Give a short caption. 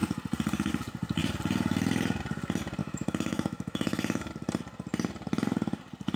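Honda Titan motorcycle's single-cylinder four-stroke engine running with an even, rapid beat, revving up and easing off several times.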